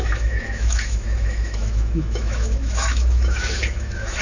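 Hands squeezing and kneading a wet minced-meat stuffing with rice, egg, parsley and oil in a bowl: soft, irregular squelching over a low steady hum.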